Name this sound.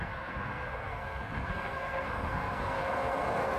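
freight train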